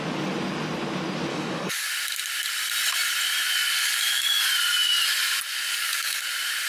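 A steady hiss, then, about two seconds in, a run of light sharp clicks and taps as a silicone spatula knocks against a plate, a knife and a bowl while frosting is spread over a cake layer. A faint thin whistling tone wavers for about two seconds in the middle.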